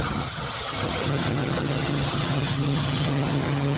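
A motor running with a steady low hum that sets in about a second in, over wind noise on the microphone.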